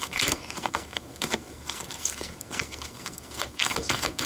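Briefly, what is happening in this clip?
Tarot cards being shuffled and handled: quick, irregular flicks and clicks of card stock in clusters with short pauses between.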